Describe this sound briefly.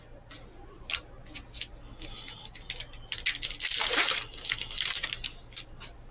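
A Topps baseball card pack's wrapper torn open by hand.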